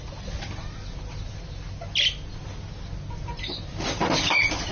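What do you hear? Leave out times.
Budgerigars in a wire cage.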